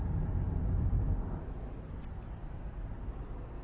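Steady low road and engine rumble heard inside a moving car's cabin, louder for the first second and a half and then easing off.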